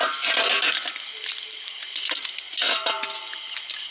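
Small live fish tipped from a round hand net into an aluminium basin. The fish flap and clatter against the metal, which rings briefly, in two bursts: one at the start and one about two seconds in.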